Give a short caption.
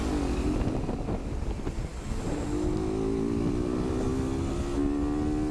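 Suzuki Satria motorcycle engine running under way, with a constant low rumble of wind on the microphone.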